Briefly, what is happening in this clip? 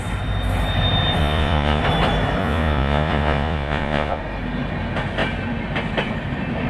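Indian Railways diesel locomotive passing close at speed.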